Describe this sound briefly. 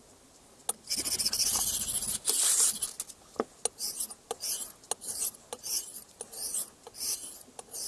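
Abrasive scraping on a Shapton M5 1000-grit whetstone. First come three long stretches of even rubbing as a block is worked across the stone's face.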